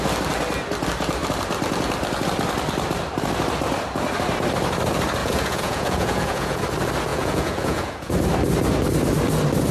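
A ground-level devotional firework batteria, a long chain of firecrackers exploding in rapid, continuous succession like machine-gun fire. The volley briefly thins, then comes back louder about eight seconds in.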